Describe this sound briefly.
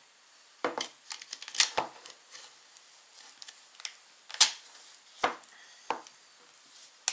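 A spoon scraping and knocking as hard-set frozen ice cream is scooped out of a plastic tub and dropped into a bowl.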